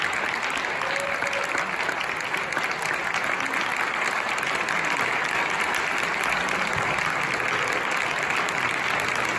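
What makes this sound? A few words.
applause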